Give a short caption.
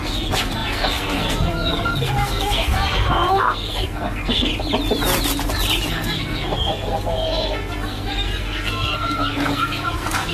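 Chickens clucking at intervals, over a steady run of many short high chirps.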